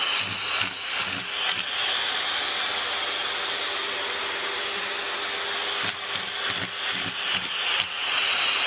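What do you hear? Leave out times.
Vacuum cleaner running steadily with a hose nozzle held to a cat.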